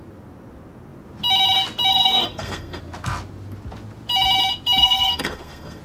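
Telephone ringing in a double-ring pattern, two rings close together, heard twice about three seconds apart.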